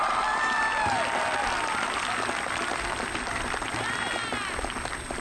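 Crowd applauding with a few cheers, the clapping gradually fading away.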